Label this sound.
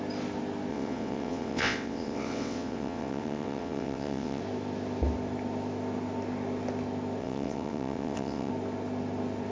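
hum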